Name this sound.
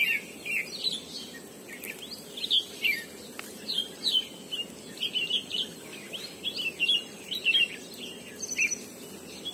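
bird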